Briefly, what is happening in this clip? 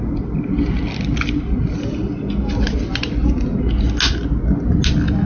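Sharp plastic clicks from the casing of a 2020 Audi A8 smart key fob as its parts are fitted and pushed together by hand: about six scattered clicks.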